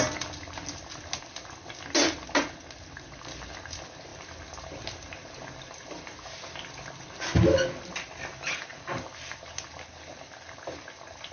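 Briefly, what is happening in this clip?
Bread pakora deep-frying in a steel pot of oil, a steady sizzle, with a steel slotted skimmer clinking against the pot now and then.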